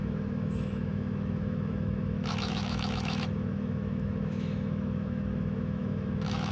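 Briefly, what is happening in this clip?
A tiny 8×16 mm coreless DC motor in a fishing-lure prototype runs steadily, spinning plastic wing blades that beat the water in a basin, with a continuous buzz.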